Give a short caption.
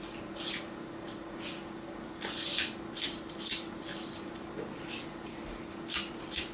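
Dry green floral foam being cut into small pieces with a thin blade, making short, crisp crunches.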